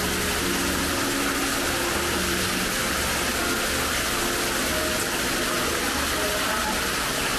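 Small rock waterfall splashing into a koi pond: a steady rush of falling water.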